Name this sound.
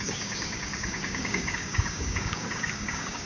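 insects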